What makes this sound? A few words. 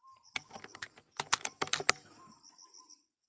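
clicks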